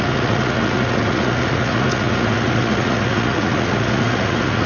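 Steady low hum with a hiss, and two faint ticks, a little over one and a half seconds in and again about two seconds later.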